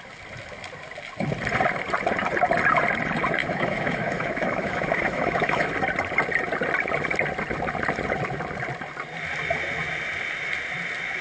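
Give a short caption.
Scuba diver breathing through a regulator underwater: long stretches of gurgling, rumbling exhaled bubbles alternating with a steadier hiss, heard muffled through the camera's underwater housing.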